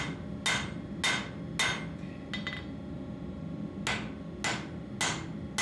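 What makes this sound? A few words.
hammer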